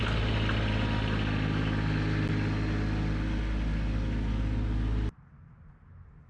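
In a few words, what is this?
engine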